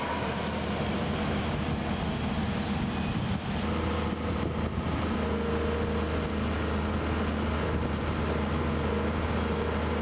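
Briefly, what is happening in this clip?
Volvo EC210B excavator's six-cylinder diesel engine running steadily under load, with the rattle and clank of its steel tracks as it travels carrying an auger.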